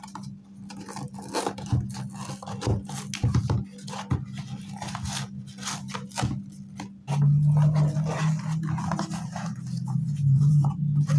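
Corrugated cardboard copy-paper carton being pulled apart at its glued flaps and unfolded flat: a run of short cardboard scrapes, crackles and rustles. About halfway through, a steady low drone joins under the handling noise.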